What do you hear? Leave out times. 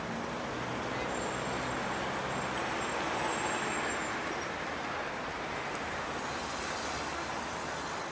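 Steady road and engine noise of a moving car heard from inside the cabin.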